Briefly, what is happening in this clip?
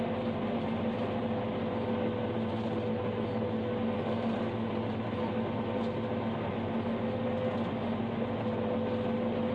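New Holland FX28 self-propelled forage harvester chopping standing corn, heard from inside the cab: a constant drone of engine and cutterhead under load with a steady hum.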